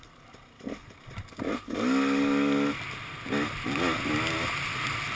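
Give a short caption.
2014 KTM 250 XC-W two-stroke dirt bike engine revving up in repeated short bursts of throttle and dropping back between them.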